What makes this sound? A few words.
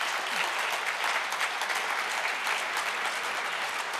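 audience applause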